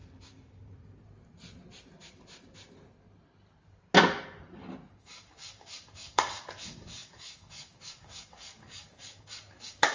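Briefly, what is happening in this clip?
A brush scrubbing a carbon-caked metal engine accessory bracket in a soda cleaning solution.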